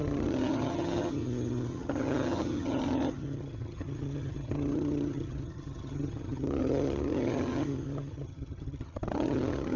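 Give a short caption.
Yamaha Warrior 350 ATV's single-cylinder four-stroke engine under way, revving up and backing off again and again as the throttle is worked, with a few sharp knocks from bumps.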